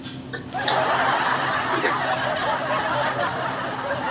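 A man stifling laughter: a long, breathy, held-in snicker lasting about three seconds, over a low steady hum.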